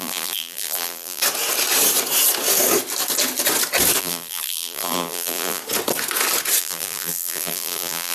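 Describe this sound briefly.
Thin sheets of wood veneer being slid out of a flat wooden case and handled on a wooden workbench: long papery rubbing and rustling as the sheets slide over each other. A few sharp wooden knocks come between.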